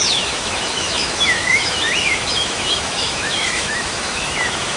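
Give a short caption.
Several songbirds singing faintly, a steady mix of short chirps and whistles.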